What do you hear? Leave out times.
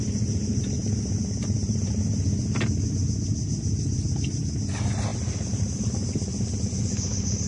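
Steady, high-pitched insect buzzing, a chorus of crickets or cicadas, over a low steady hum.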